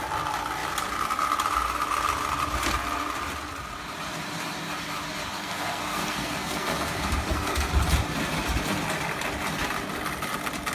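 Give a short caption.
Lionel O gauge toy train whistle sounding a steady two-note chord.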